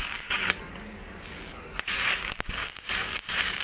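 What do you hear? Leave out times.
Electric arc welding building up broken teeth on a hand drill's bevel gear.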